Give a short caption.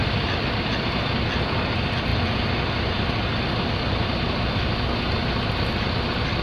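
Vehicle engine idling with a steady, even rumble.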